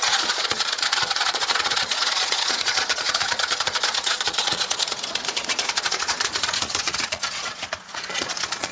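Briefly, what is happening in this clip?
Wet concrete pouring from a concrete pump's hose into a foundation trench.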